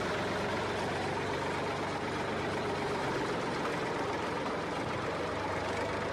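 Tractor engine idling steadily: a loud, even running sound with a low, constant pitch.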